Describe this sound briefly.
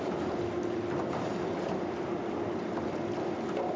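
Power Soak pot and pan washer running: its jets churn the soapy wash water in a loud, steady rush over a steady hum.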